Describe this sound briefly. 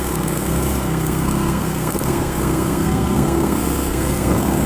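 ATV engine running while being ridden, the note shifting with the throttle.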